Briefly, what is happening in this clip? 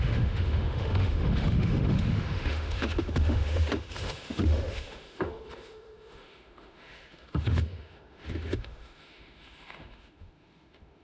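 Mountain bike rolling over a dirt singletrack, heard from the bike: rough tyre rumble with rattles and knocks from the bike.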